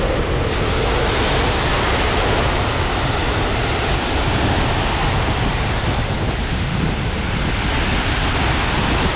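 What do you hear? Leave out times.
Ocean surf washing onto a beach, its hiss swelling and fading several times as waves come in, under a steady low rumble of wind buffeting the microphone.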